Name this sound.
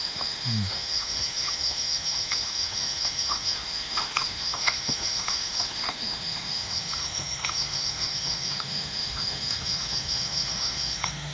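cricket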